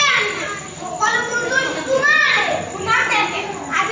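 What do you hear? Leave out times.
A young girl's voice speaking stage dialogue, high-pitched and with a strongly rising and falling, dramatic intonation.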